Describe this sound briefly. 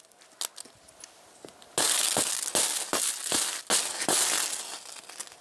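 High-current DC arcing from four lead-acid batteries wired in series, a rod on the cables shorting through a laptop.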